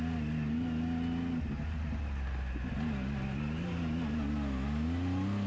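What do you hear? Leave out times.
Turbocharged Yamaha YXZ1000R's three-cylinder engine pulling hard, its pitch rising and falling with the throttle.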